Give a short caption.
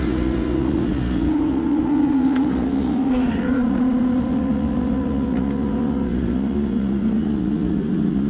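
Honda CBR600RR inline-four engine heard from onboard while riding, its pitch rising and falling with the throttle through the bends, over steady wind noise.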